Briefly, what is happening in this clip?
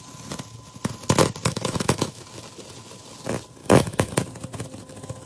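Masking tape being peeled off an acrylic-painted canvas: crackling, ripping bursts, with one sharp snap.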